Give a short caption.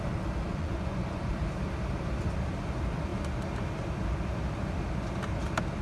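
Steady low rumble and hiss inside the cabin of an Airbus A380-861 as it taxis, its GP7200 engines at low power.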